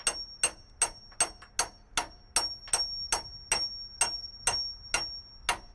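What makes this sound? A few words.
hammer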